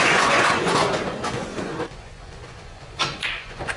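Audience applause dying away over the first two seconds, then near quiet and three sharp clicks of snooker balls about three seconds in: cue tip on cue ball and ball striking ball.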